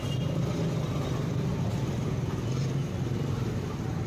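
Steady low drone of engine and road noise heard inside a moving car's cabin.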